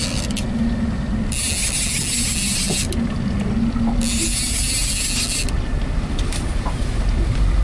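Baitcasting reel whirring in four spells of about a second and a half each, with short pauses between, as a hooked spring chinook salmon is reeled in on a bent rod. A steady low rumble runs underneath.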